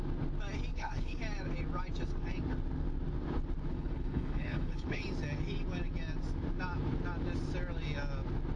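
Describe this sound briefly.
A man's voice talking over the steady low drone of a moving car, heard from inside the cabin.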